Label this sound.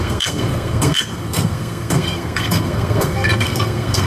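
metal knocks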